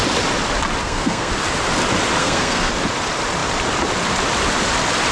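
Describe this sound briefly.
Whitewater rapids rushing and churning around a canoe as it runs through them: a steady, loud roar of water.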